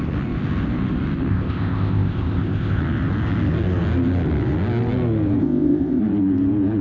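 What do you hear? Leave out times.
A 250cc four-stroke motocross bike engine at full race pace, its pitch rising and falling constantly as the rider works the throttle and shifts through corners and jumps.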